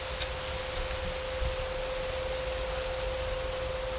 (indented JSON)
{
  "title": "Srem, Municipal Ecologic Park of Wlodzimierz Puchalski, swamps - wind in rushes",
  "date": "2012-08-12 11:15:00",
  "description": "wind moving tall rushes",
  "latitude": "52.09",
  "longitude": "17.01",
  "altitude": "71",
  "timezone": "Europe/Warsaw"
}